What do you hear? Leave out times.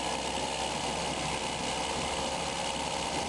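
John Deere 6930 tractor's six-cylinder diesel engine running at a steady speed, hitched to tow out a truck stuck in mud.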